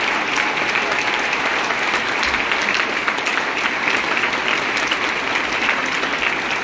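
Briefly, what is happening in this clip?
Audience applauding, a dense, steady clapping that keeps up without a break.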